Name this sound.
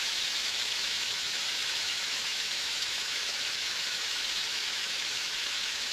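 frying food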